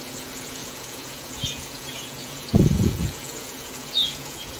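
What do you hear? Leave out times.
Rohu fish steaks sizzling steadily in hot oil in a frying pan while metal tongs turn them over.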